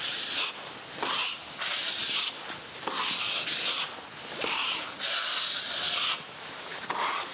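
Small steel drywall knife spreading joint finisher over a plasterboard wall: repeated scraping swishes, roughly one stroke a second.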